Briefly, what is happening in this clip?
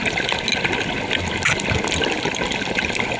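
Scuba regulator breathing underwater.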